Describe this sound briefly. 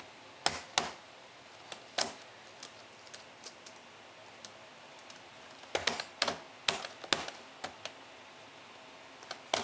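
A baby's hands slapping and banging on the keyboard and palm rest of a white plastic laptop: irregular clattering taps, some single and some in quick runs.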